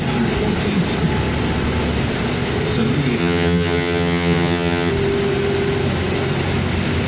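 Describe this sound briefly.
Cabin noise of a 2007 New Flyer D40LFR diesel city bus on the move.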